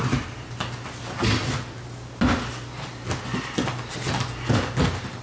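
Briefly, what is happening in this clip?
Bare feet and hands thumping and slapping on a folding gymnastics mat as a gymnast lands and pushes off through quick successive skills.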